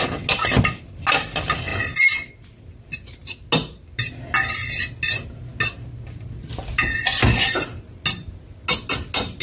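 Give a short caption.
Irregular clinks and scrapes of a ceramic plate and utensil against a stainless steel pot as shredded chicken is emptied off the plate into the broth.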